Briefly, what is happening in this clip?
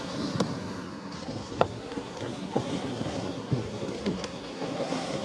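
Steady wind and rushing sea water around a catamaran under way.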